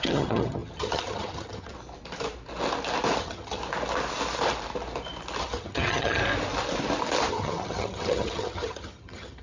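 Plastic Oreo cookie package crinkling and rustling as it is handled and opened, a dense run of irregular crackles and clicks.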